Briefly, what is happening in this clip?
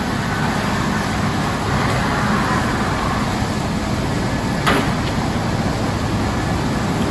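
Battery-electric Haulotte Star 20 vertical mast lift driving at its fast drive speed: a steady motor hum with small wheels rolling on concrete. A few sharp knocks and a couple of swells of scuffing noise come through along the way.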